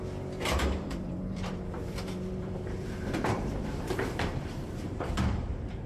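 A hotel room door being opened and walked through with a hard-shell suitcase: a handful of separate clicks and knocks from the door latch, the door and the luggage, the loudest about three and a half and five and a half seconds in.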